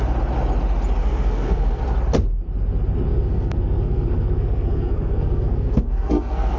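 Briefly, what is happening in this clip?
Semi truck's diesel engine idling steadily, heard from inside the cab as a low pulsing rumble.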